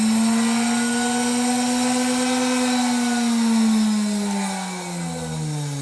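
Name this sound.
motor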